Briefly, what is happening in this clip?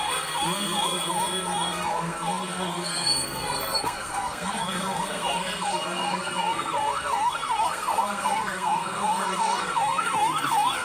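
Emergency-vehicle siren in a fast yelp.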